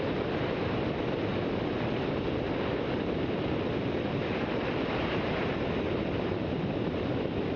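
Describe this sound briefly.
Steady rush of airflow over a wing-mounted camera's microphone, mixed with the engine and pusher propeller of an Airborne XT Tundra weight-shift ultralight trike in flight.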